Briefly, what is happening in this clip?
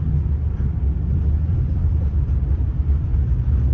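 LVS-86K tram running along the track, heard from inside the car: a steady, loud low rumble of wheels on rails and running gear.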